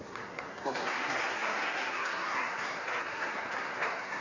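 Audience applauding, the clapping breaking out suddenly about half a second in and carrying on steadily.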